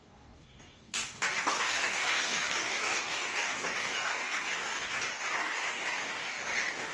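A roomful of schoolchildren applauding, dense steady clapping that starts suddenly about half a second in and cuts off abruptly at the end.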